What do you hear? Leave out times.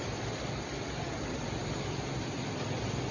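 A vehicle driving slowly through floodwater: its engine running with a low, steady hum under a constant rush of water pushed aside by the vehicle.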